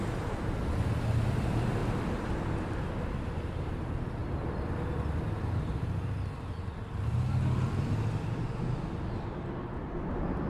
Pulaski Bridge, NY, Verenigde Staten - Under the bridge
Zoom H4n Pro
4 November, ~17:00